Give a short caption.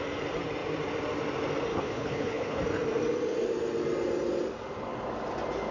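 Radio-controlled scale Scania four-axle tipper truck driving, its drive giving a steady mechanical hum that shifts in pitch several times as it changes speed.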